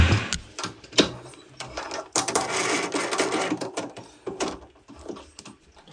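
Steel workpiece being fitted into a three-jaw lathe chuck and the jaws tightened with a chuck key: an irregular run of light metal clicks and knocks. A steady hiss stops about half a second in.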